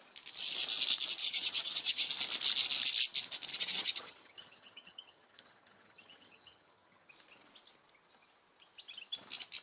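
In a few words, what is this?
goldfinch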